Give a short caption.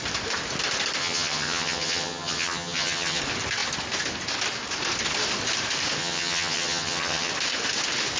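Heavy rain mixed with small hail pelting a hard tiled floor: a dense, steady clatter of countless small impacts.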